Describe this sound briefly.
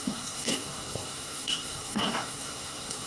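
Meat patties frying in a little oil in a pan, with a low sizzle and a few separate pops and crackles of spitting fat.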